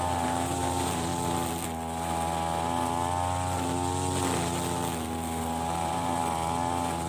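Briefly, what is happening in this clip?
Petrol brush cutter (string trimmer) engine running at high revs while cutting grass with its nylon line.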